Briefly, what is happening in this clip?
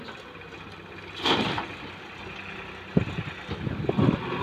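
JCB backhoe loader's diesel engine running, its revs rising and falling several times as the loader works its front bucket and dropping back towards idle between.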